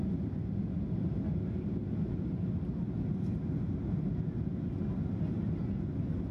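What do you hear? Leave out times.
Steady cabin noise inside a Ryanair Boeing 737-800 on approach: the even, low rumble of its two CFM56-7 turbofan engines mixed with airflow over the fuselage.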